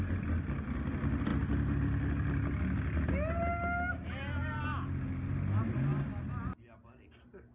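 Kawasaki KZ1300's inline six-cylinder engine, freshly started, running steadily, with a voice calling out over it midway; the engine sound cuts off suddenly near the end.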